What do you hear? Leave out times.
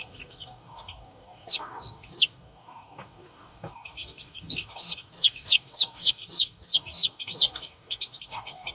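Red junglefowl chicks peeping.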